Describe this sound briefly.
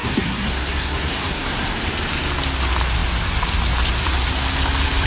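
Steady hiss of splashing water, with a low rumble underneath.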